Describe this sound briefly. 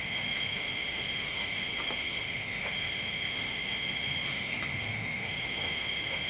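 Crickets chirping in a steady chorus.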